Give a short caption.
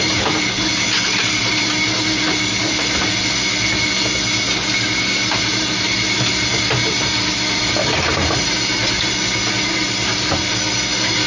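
Steady hum of a dialysis machine, with scattered clicks and knocks as parts inside its open back are handled.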